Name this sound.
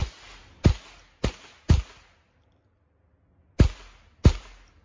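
rifle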